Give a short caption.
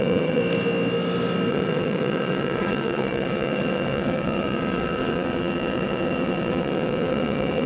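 Steady electric hum from appliances running in the room, a constant drone made of several fixed tones.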